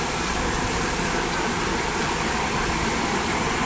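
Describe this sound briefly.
Claas Tucano 440 combine harvester running while harvesting, its engine and threshing machinery droning. The sound grows louder as the machine comes close.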